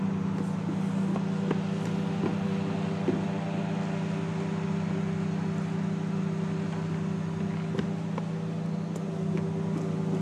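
A steady machine hum from a motor or engine running at constant speed, with a few faint taps scattered through it.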